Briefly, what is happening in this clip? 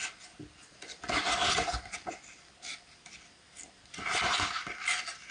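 Pages of a picture book being handled and flipped.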